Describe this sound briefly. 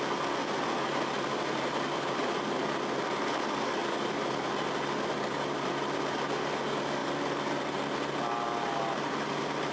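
Piston engine and propeller of a single-engine light plane in steady cruise, heard inside the cockpit as an even drone with a constant low hum.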